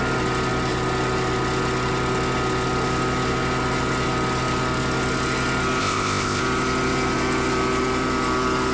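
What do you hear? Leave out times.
Engine idling steadily with an even low throb.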